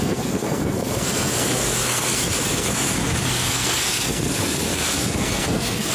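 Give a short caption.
Water rushing and splashing along the hull of a motor boat under way, mixed with wind buffeting the microphone and a steady low engine hum underneath.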